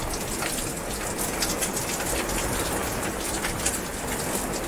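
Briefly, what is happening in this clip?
Steady rain falling, a dense patter of drops.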